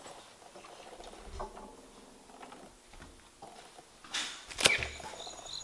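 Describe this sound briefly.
Door hardware clicking as a door knob is turned and the latch released.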